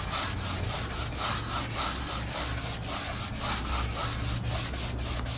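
Stiff paintbrush scrubbing paint onto a model aircraft wing in quick back-and-forth strokes, about four a second: a first coat of the top-surface colour being brushed out.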